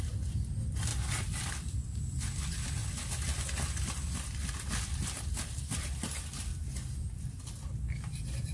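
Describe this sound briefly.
Irregular rustling and crackling of dry leaves and twigs as a man handles sticks and cuts vegetation in forest undergrowth, over a steady low rumble.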